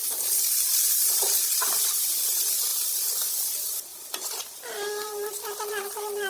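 Sliced onions, green chillies and turmeric sizzling in hot oil in a wok while a spatula stirs and scrapes through them; the sizzle eases about three and a half seconds in. A person's voice is heard briefly on a held pitch in the second half.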